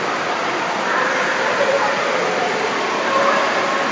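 Steady rush of running water from water-park slides and spray features, with faint distant voices under it.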